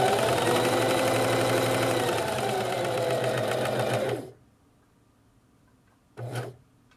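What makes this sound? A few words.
sewing machine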